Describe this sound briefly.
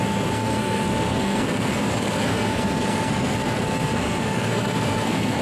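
Aluminium melting furnace's vortex charge-well machinery running: a steady, loud roar with a constant high whine over it, as briquetted aluminium chips are drawn into the molten metal.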